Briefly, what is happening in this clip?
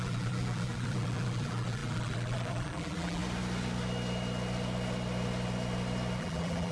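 A four-cylinder, naturally aspirated diesel generator engine running at a steady speed.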